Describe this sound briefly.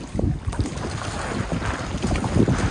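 Wind blowing on the microphone in uneven gusts, with lake water lapping at the shore.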